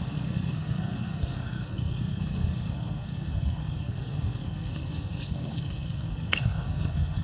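Outdoor ambience: a steady, high-pitched insect drone over a low rumble, with one brief high chirp about two-thirds of the way through.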